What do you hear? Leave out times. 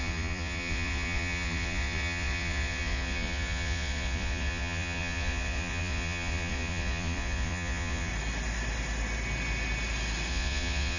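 Canadair CF-104D Starfighter's J79 turbojet running steadily on a ground run: loud, even jet noise with a steady high whine.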